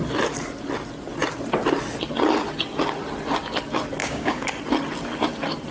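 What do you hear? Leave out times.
Close-miked chewing of breaded fried chicken: a fast, irregular run of wet mouth smacks and crunchy clicks.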